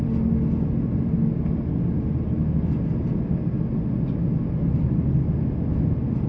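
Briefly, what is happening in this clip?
Model train running along the track, heard from on board the camera car: a steady drone of the small electric motor and wheels on the rails, with a faint held hum and occasional light clicks.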